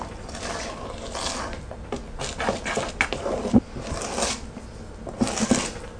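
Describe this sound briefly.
Hand whisk working melted butter into thick madeleine batter in a mixing bowl.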